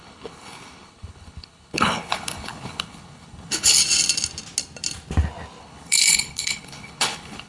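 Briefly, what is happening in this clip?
Parts of a manual coffee grinder being handled and put back together: scattered sharp clicks and metallic clinks with short scraping bursts.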